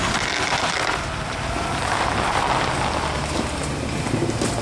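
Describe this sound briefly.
A car engine running low under steady crunching and crackling.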